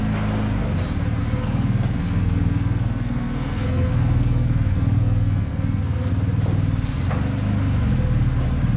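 BMW R 1250 GS's 1254 cc boxer twin running at low revs while the motorcycle is ridden at walking pace, the engine note rising and easing a little.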